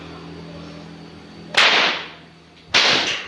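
Two loud cracks of a 2.5-metre pecut bopo, a Ponorogo cemeti whip, about a second apart, the first the louder, each ringing out briefly.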